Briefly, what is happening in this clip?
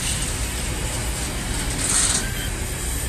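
Container freight train's wagons rolling past close by: a steady rumble of wheels on rail.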